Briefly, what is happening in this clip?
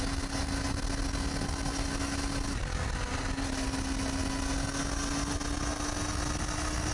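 Triumph Daytona 675R's three-cylinder engine cruising at a steady pitch, half buried under loud wind buffeting on the microphone.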